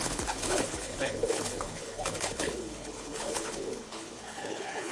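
Domestic pigeons cooing, with several sharp wing claps and flapping from a pigeon held in the hands.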